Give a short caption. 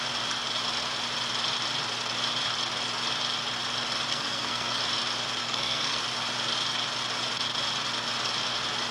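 Film projector running: a steady, unchanging mechanical whir with a low hum and a high-pitched whine.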